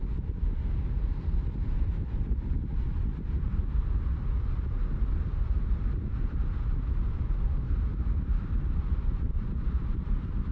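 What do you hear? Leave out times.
A car driving along a road: a steady low rumble of engine and tyre noise that holds even throughout.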